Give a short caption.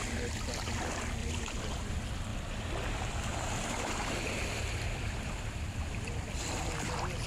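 Steady seaside noise of small waves washing in over calm water, with a low rumble of wind on the microphone.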